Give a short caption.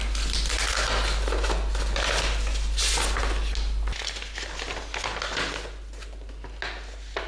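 A paper envelope being opened and a folded letter pulled out and unfolded, the paper crinkling and rustling.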